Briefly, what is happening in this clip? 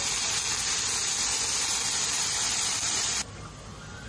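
Strips of beef striploin sizzling on a hot electric griddle plate as they are laid down with tongs.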